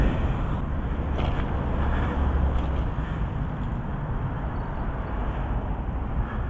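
Wind buffeting the action-camera microphone, with tyre and road noise from a moving e-bike and car traffic going by. The low rumble is heaviest in the first few seconds and then eases.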